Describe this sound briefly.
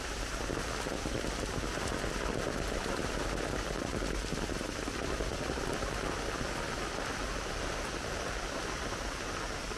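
Steady rain falling, with many separate drops ticking close by.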